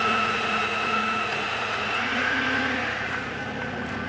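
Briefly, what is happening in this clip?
Bucket truck's PTO-driven hydraulic system whining under load as the outriggers are lowered, over the truck's running engine.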